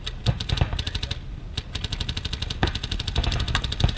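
Paintball markers firing in rapid strings of sharp pops, roughly ten shots a second, with a short break about one and a half seconds in before a long continuous string.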